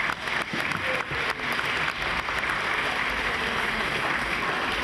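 A hall full of students clapping together in a sustained round of applause, starting suddenly and holding steady.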